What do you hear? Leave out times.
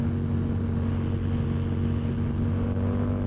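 Yamaha XSR700's parallel-twin engine through a Two Brothers SR1 aftermarket exhaust, heard from the rider's seat.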